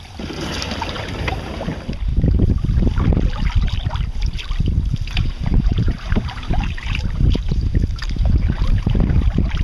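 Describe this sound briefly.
Wooden canoe paddle dipping and pulling through calm water, with drips and occasional sharp knocks.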